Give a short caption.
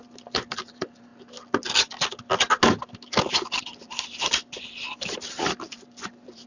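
A cardboard box of 2012-13 Upper Deck The Cup hockey cards being opened by hand.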